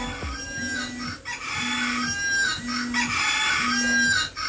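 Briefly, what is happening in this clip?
A chicken-and-rooster alarm sound.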